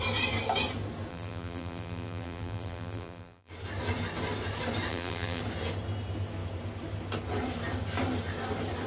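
Metal spoon scraping and stirring around a karahi of bubbling sugar syrup that is being cooked down to caramel. The sound breaks off briefly about three seconds in, and a few sharp knocks of the spoon against the pan come near the end.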